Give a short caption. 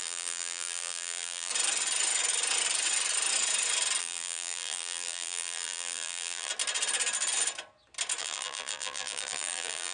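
Hand-cranked log winch on a Wood-Mizer LT15GO portable sawmill, rattling steadily as its cable drags a heavy black locust log up the loading ramps.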